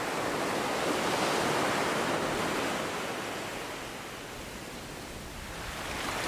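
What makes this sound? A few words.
water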